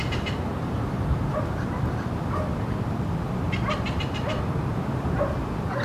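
Red-crowned amazon parrots calling: a rapid, rasping chatter near the start and again about three and a half seconds in, with short squawks between, over a steady low background rumble.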